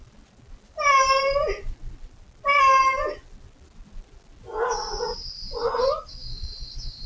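Domestic cat meowing four times: two drawn-out, clear meows, then two shorter, rougher ones about four and a half seconds in. A thin high steady tone comes in with the later meows and carries on.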